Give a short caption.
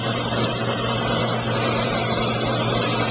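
A motor-driven blower running steadily: an even rush of air with a constant low motor hum.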